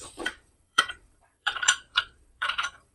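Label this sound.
hammer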